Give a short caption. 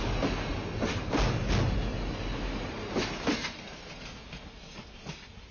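Romanian Railways (CFR) passenger coaches rolling past close by, their wheels clicking over the rail joints in quick pairs.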